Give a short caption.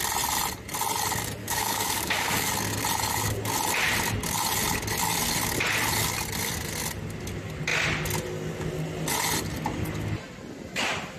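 Hand-worked metal ratcheting and chain rattle on a chain-hung truck rear-axle differential, in even, repeated strokes.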